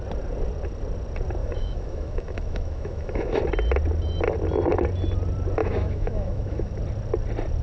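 Light wind rumbling on the microphone, stronger in the second half, with scattered small clicks and taps from handling of the camera and harness.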